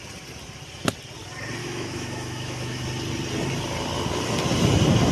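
A motor vehicle's engine humming steadily as it passes in the street, with a noise that swells toward the end. There is a single sharp click a little under a second in.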